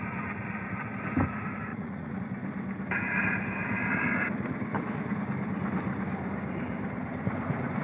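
Fishing boat's engine running steadily under wind and water noise. Twice a high, buzzy tone sounds for a second or so, and there is a single knock about one and a half seconds in.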